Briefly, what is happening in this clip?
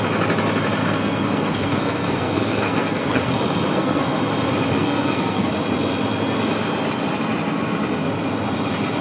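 Tractor engine working hard under load to drive a rear-mounted stone crusher, which grinds rock into the farm track.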